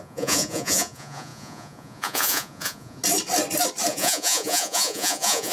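Hand hacksaw cutting through a mild steel bar. A few separate strokes come first, then from about three seconds in a steady run of quick back-and-forth strokes, three or four a second.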